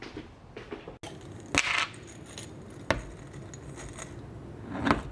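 Supplement capsules rattling in a small bottle, followed by a few sharp clicks as the bottle and its cap are handled and set on a wooden board. The rattle, about a second in, is the loudest sound.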